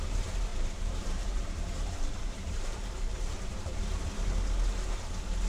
microphones placed down into the small dam